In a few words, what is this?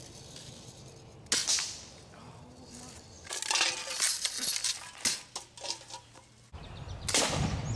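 BB gun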